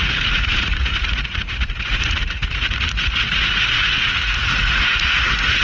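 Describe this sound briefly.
Strong gusty wind buffeting the microphone: a constant low rumble under a rushing hiss that swells and fades with each gust, with a few sharp crackles and clicks.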